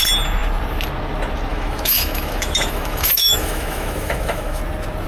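Several sharp metallic clinks and jingles of hardware, each with a short ring, over a steady low engine rumble.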